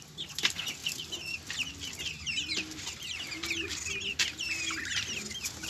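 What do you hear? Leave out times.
A flock of domestic hens clucking.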